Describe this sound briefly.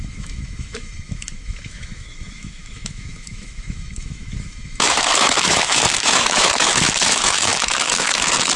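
Food frying in hot oil in a pan.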